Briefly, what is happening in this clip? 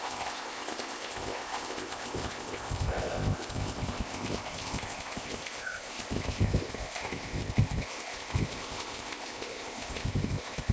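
A shallow mountain creek running and rippling over stones, with wind buffeting the microphone in irregular low gusts.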